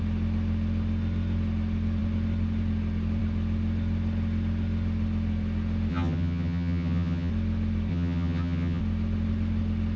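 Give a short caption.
Nissan GT-R R35's twin-turbo 3.8-litre V6 idling steadily through its stock quad exhaust, warming up after a cold start.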